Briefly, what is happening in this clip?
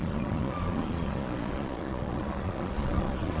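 Heavy diesel earthmoving machinery running steadily.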